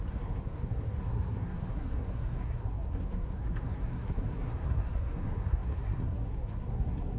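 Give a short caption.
Motorcycle being ridden steadily, a constant low rumble.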